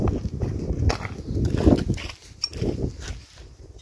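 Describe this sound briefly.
Digging and scraping in dry, stony soil.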